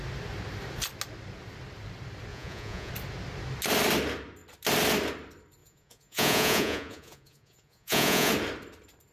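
Cobray Ingram MAC-10 submachine gun in .45 ACP firing four short full-auto bursts, each about half a second long, starting about three and a half seconds in. Each burst is followed by a brief echo.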